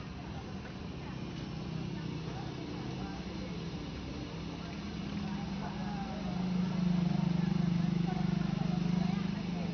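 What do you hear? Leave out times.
A bus diesel engine idling with a steady low hum.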